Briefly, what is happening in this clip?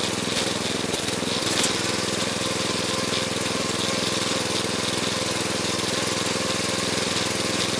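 Riding lawn mower's engine running steadily as the mower drives across the yard, picked up close from a camera bolted to its hood.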